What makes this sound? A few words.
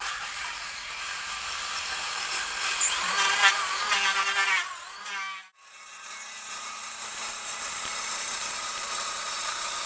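power saw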